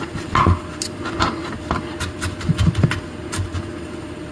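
A 6-inch ceramic chef's knife chopping garlic cloves on a cutting board: irregular sharp knocks of the blade against the board, the loudest about half a second in, growing sparse near the end.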